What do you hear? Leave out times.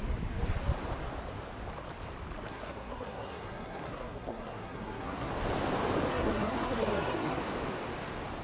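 Small sea waves breaking and washing up a sandy shore.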